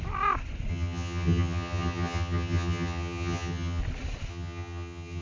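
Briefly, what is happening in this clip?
Wind buffeting a helmet-mounted camera's microphone during a fast mountain bike descent, over a steady low rumble from the tyres on the dirt and rocks.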